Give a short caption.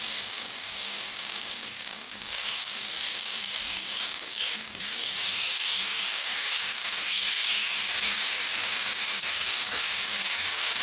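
Beef steak sizzling on a hot griddle plate over a charcoal fire: a steady frying hiss that swells and eases.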